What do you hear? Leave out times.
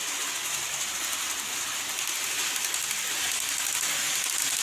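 N-gauge model trains (a 205 series and a 189 series) running on the track, a fine clicking rattle of small wheels and motors with a hiss.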